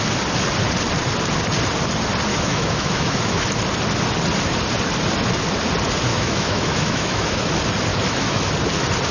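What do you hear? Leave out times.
Mountain stream rushing over rocks and small falls, a steady, loud, unbroken rush of water.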